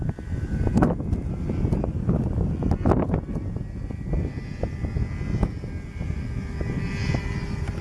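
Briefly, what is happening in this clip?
Engine of a Phoenix Decathlon .46 radio-controlled model airplane running in flight, a faint buzz heard under heavy, gusty wind rumble on the microphone.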